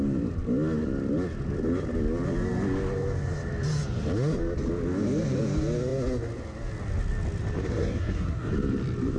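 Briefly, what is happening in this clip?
Yamaha 250 two-stroke dirt bike engine revving up and dropping back again and again as it accelerates, shifts and backs off, heard from on the bike itself.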